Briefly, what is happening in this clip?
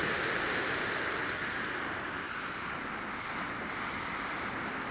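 Onboard sound of a Zaggi flying wing in flight: steady wind rush over the airframe with the high whine of its 3000Kv inrunner electric motor and propeller. The whine rises and falls several times as the throttle changes.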